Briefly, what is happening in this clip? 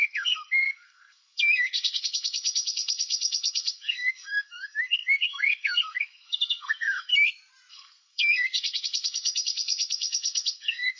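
White-rumped shama (black-tailed murai batu) singing vigorously and almost without pause.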